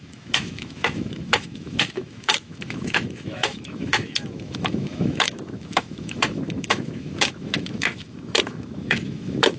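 Large bushcraft knife chopping down along a wooden paddle blade in steady, sharp strokes, about two a second, taking off thin pieces to thin the blade.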